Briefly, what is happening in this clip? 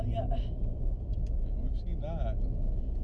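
Steady low rumble of a car's engine and tyres on the road, heard from inside the moving car's cabin.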